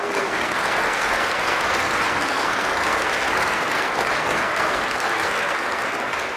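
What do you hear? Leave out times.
Wedding guests applauding loudly: dense clapping that starts suddenly, holds steady.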